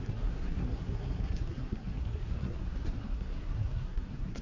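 Yamaha Tracer 7 motorcycle under way, its 689 cc parallel-twin engine running steadily beneath heavy wind rumble on the microphone.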